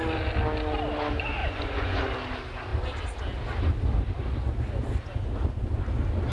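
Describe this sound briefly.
Pilatus PC-9 turboprop passing.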